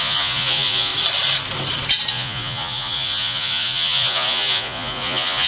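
CNC two-spindle thread tapping machine running as it taps drop-in anchor sleeves: a steady high whir over a low hum, with a few sharp clicks and rattles.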